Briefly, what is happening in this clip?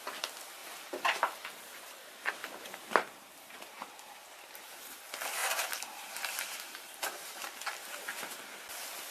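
Cooking over a wood fire on a metal grill: clicks and scrapes from turning foil-wrapped fish, with firewood crackling.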